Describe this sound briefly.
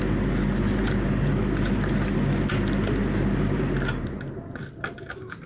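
Light clicks and taps of a plastic hand-mixer housing being handled.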